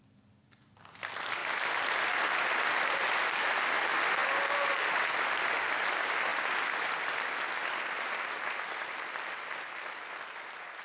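Audience applauding. The clapping breaks out suddenly about a second in, right after the ensemble's last note dies away, then slowly tapers off toward the end.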